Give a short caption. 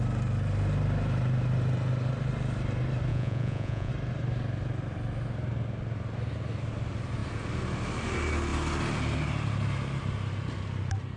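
Motor scooters passing on a street, their engines swelling and fading several times over a steady low rumble.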